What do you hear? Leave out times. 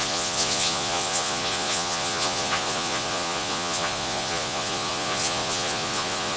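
Masala vadas (chana dal fritters) deep-frying in hot oil in a steel kadai.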